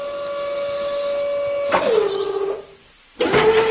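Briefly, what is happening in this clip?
Small electric motor whining at a steady high pitch.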